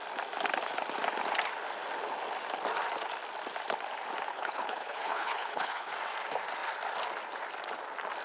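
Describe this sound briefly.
SCOTT Addict Gravel 10 gravel bike riding over a dirt and gravel fire road: a steady crunching rush of tyres on loose gravel with many small clicks and rattles from stones and the bike.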